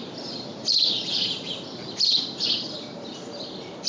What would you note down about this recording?
In the small center of Sainte-Marie-de-Ré, sparrows are singing and trying to seduce. The street is completely overwhelmed by their presence.